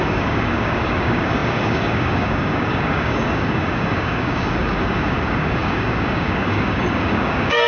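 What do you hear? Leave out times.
Comeng electric train approaching with a steady running noise.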